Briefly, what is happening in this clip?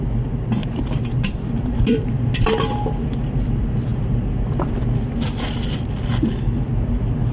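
Goods and plastic snack packets being packed into a cardboard box: scattered light clicks, knocks and plastic crinkling.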